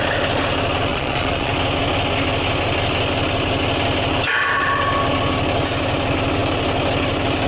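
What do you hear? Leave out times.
John Deere tractor's diesel engine idling steadily with an even low pulse.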